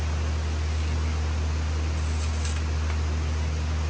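Steady low mechanical hum, even and unchanging.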